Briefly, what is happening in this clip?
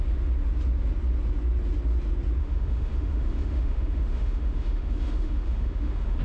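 Riding inside a tram: the car's heavy rumble and rattle while it runs along the rails eases off as it slows to a stop.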